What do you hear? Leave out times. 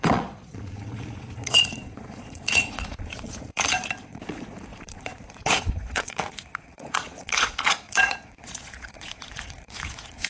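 Glass pot lid, spatula and bowls clinking, knocking and scraping as a seafood boil is served out of a small electric pot. The sounds come as irregular single clicks and clinks, some ringing briefly.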